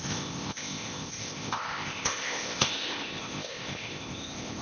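A hammer tapping metal on a three-wheeler chassis, about six sharp strikes spread over a few seconds with the loudest near the middle, as a pin is knocked into place. A steady machine hum runs underneath.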